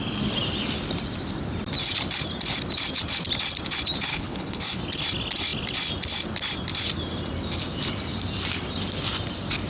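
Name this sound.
knife scraping wood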